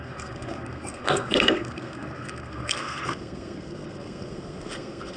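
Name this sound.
spoon and bowl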